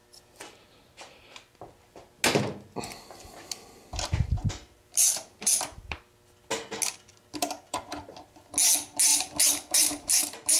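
A hand socket ratchet clicking as it tightens a mounting fastener on a motorcycle's voltage regulator. The clicking comes in short runs of strokes, fastest near the end. A louder knock and clatter of metal comes about two seconds in.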